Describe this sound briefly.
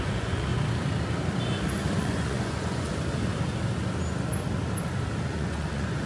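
Steady road noise from riding a motorbike through city traffic.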